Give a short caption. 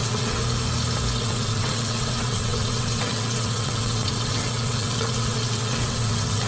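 Water running steadily from a bathroom tap into the sink, an even hiss with a low steady hum beneath it.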